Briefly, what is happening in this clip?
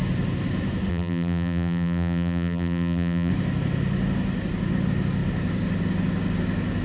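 A towboat's diesel engines droning steadily as it pushes loaded barges, a low rumble with a steady hum.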